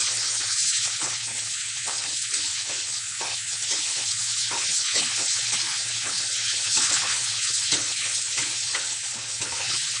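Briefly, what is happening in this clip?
Cauliflower pieces frying in oil in a metal kadai.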